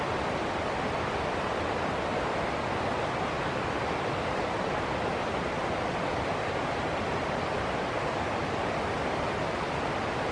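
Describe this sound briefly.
Shallow rocky stream rushing and splashing over a small cascade of rocks: a steady, unchanging rush of water.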